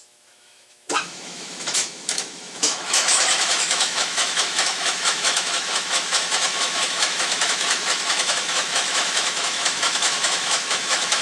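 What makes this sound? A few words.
lathe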